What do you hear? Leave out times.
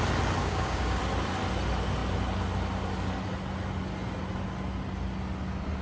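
Street traffic.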